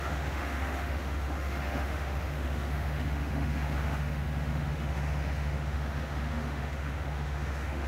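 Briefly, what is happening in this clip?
Boat engine running at a steady pitch, with water rushing past the hull.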